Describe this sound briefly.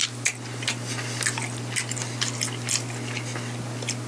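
Steamed Manila clam shells clicking and clinking against each other and the pan as clams are picked up and opened by hand, with a few spells of wet slurping and chewing as the meat is sucked from the shells.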